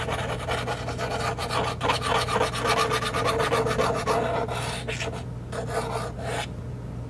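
Plastic nozzle of a white glue squeeze bottle scraping across cardboard as glue is drawn out in squiggly lines: a continuous scratchy rubbing that breaks into a few short strokes about four and a half seconds in and stops about a second before the end.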